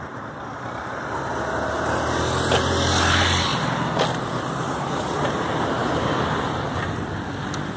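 Car traffic driving past on the road alongside, one car passing close with an engine hum that swells about two and a half seconds in, over a steady rush of road noise. A single sharp click sounds just after.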